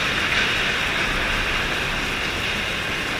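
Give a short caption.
Ice-rink ambience during hockey play: a steady hiss of skates on the ice and the arena hall, which shifts abruptly a few times.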